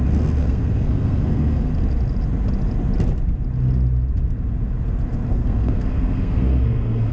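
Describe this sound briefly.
Car engine and road noise heard from inside the cabin while driving. The engine note rises and falls several times as the car accelerates and eases off.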